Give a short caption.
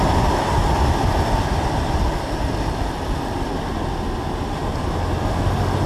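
BMW M2 Competition's twin-turbo inline-six exhaust heard from outside the car, mixed with wind rush on the microphone and tyre noise on the road.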